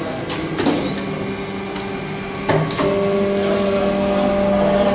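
Hydraulic paper plate making machine running: a steady electric motor hum, weaker for the first few seconds and strong again from about three seconds in, with sharp knocks from the press about a second in and just before the hum returns.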